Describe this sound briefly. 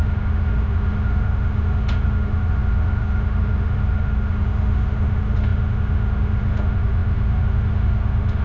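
Tugboat's diesel engines running steadily underway, heard inside the wheelhouse as a loud, even low drone with a steady hum and a fainter high whine. A few faint clicks come and go.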